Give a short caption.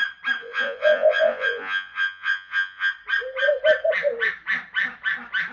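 Bald eagle's rapid, high-pitched chattering chirps.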